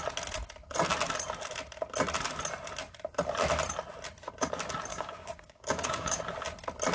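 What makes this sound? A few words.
outboard pull-starter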